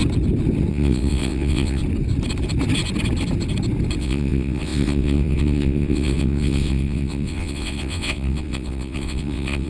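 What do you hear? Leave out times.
Mountain bike riding down a rough, snowy trail, heard from a camera carried on the bike or rider: a heavy low rumble with constant rattles and knocks as the bike jolts over bumps. It swells and eases.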